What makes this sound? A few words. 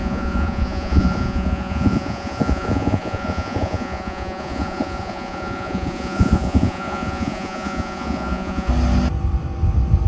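reversing alarm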